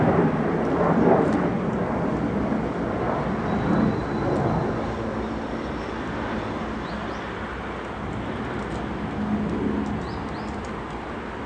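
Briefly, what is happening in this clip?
Twin J79 turbojets of an F-4EJ Phantom II jet fighter in flight.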